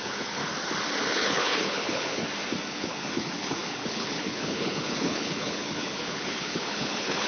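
Concrete pump running, with wet concrete pouring from its hose into foam ICF wall forms: a steady rushing noise with a low hum and small irregular thuds.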